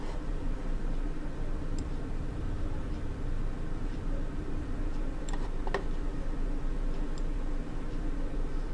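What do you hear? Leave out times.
Steady electrical hum and room noise, with a handful of scattered sharp clicks from working a computer's mouse and keyboard.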